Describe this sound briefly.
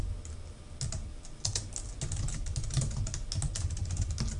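Typing on a computer keyboard: a run of quick, irregular keystrokes.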